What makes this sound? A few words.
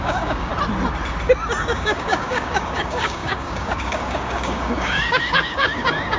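laughter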